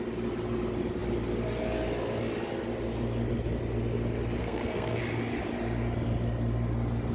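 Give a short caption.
Air-cooled chiller running: its hermetic compressors and condenser fans make a steady mechanical hum over a strong low drone.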